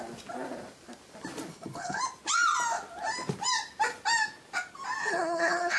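Three-week-old Rhodesian Ridgeback puppies crying in short high-pitched cries that bend in pitch, faint at first and louder from about two and a half seconds in, with a longer wavering cry near the end.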